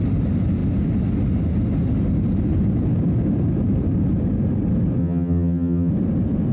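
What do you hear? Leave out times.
Steady low rumble of an Airbus A320's IAE V2500 jet engines and airframe, heard from inside the passenger cabin while the aircraft rolls on the ground.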